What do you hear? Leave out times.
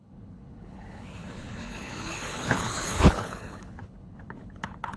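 Model train rolling past close by on plastic roadbed track: a diesel locomotive model and its string of container and box cars.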